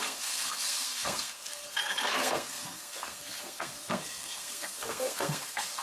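Minced meat sizzling in a frying pan while a wooden spatula stirs and scrapes it, with scattered knocks and clatter. The loudest is a short burst of clatter and rustling about two seconds in.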